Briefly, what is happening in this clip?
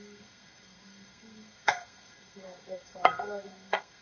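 Glass measuring cup clinking against hard surfaces.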